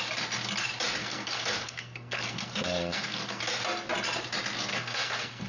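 Metal coins clinking and clattering in an arcade coin pusher as they drop onto the playfield and the pusher shelf shoves the pile, many quick irregular clicks over a low steady hum.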